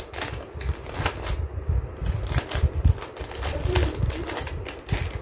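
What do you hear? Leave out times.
Irregular light clicks and rustling of gold-finish costume jewellery being handled.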